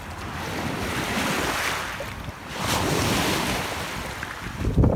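Shallow water washing and lapping over shoreline rocks, with wind buffeting the microphone. A brief loud low thump comes near the end.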